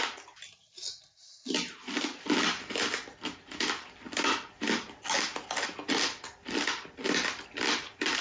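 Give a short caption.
Close crunching and chewing of crispy deep-fried boneless chicken-feet chicharon, a steady run of crunches.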